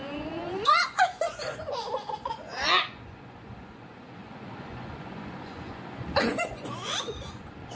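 A woman and a baby laughing together in two bursts, one about half a second in lasting to about three seconds and another near the end, with a long rising voice at the start.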